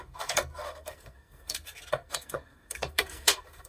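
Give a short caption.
Magnetic pickup tool tapping and scraping against the metal inside a 1971 Volkswagen Beetle's floor-tunnel shift-linkage opening as it probes for a dropped grub screw. It makes a scattering of light clicks and rubs.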